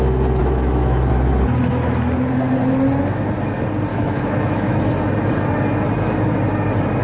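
Tractor diesel engine running steadily under load while pulling a plough, heard from inside the cab. The low engine note changes about one and a half seconds in.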